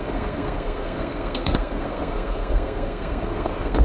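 Light clicks of small metal knife parts being handled while fitting the button and spring back into a ProTech Mordax automatic knife: a quick double click about one and a half seconds in, and another click near the end.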